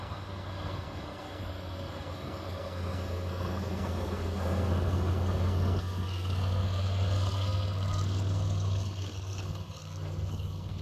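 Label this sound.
truck engine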